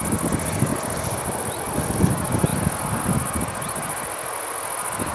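Insects trill steadily in a fast, even pulse, while gusts of wind thump on the microphone. Near the end, the broad hiss of the approaching Airbus A320's IAE V2500 turbofans begins to build.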